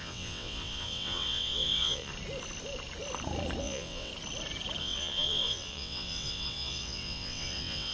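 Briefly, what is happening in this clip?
Night insects chirping.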